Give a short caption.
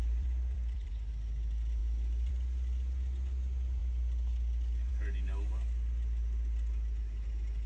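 Old pickup truck's engine heard from inside the cab as it creeps along in slow traffic.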